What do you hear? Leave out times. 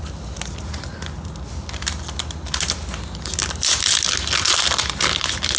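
Foil Match Attax trading-card packet being torn open and crinkled by hand. Faint handling ticks come first.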